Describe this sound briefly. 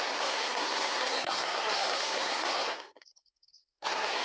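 Small benchtop vertical belt sander running while a small block of wood is pressed against its belt: a steady, even hiss of abrasive on wood.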